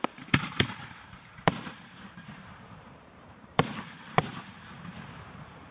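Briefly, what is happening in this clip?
Aerial fireworks shells bursting: repeated sharp bangs, some single and some in dense runs of rapid pops, with short quieter gaps between volleys.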